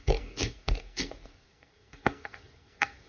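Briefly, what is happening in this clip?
White slime being kneaded, squeezed and pulled apart by hand, giving dense sticky crackling and tearing sounds as air pockets pop.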